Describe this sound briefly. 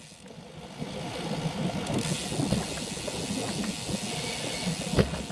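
Wind rushing over the microphone of a camera riding on a moving road bike, with tyre and road rumble and the bike rattling.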